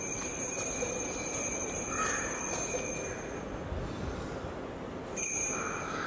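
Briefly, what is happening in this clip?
Altar bell rung at the elevation of the host during the consecration of the Mass, signalling the consecrated bread raised for the congregation.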